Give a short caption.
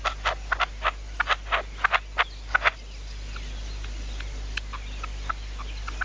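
Red-legged partridges calling in rhythmic series of short, rapid clucking notes.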